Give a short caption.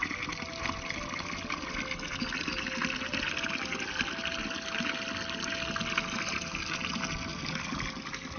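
Spring water pouring from the metal spout of a stone fountain into a small pebble-lined pool: a steady splashing trickle.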